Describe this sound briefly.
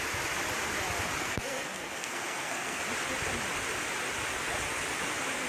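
Shallow mountain stream flowing over rocks, a steady rush of water.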